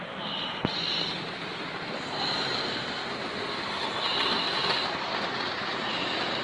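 Several model trains running on a layout's track: a steady rattle and whirr of small wheels and motors, with a high squeal that comes and goes about every two seconds. One sharp click sounds about half a second in.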